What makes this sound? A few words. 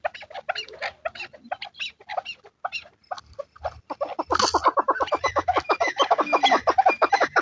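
chukar partridge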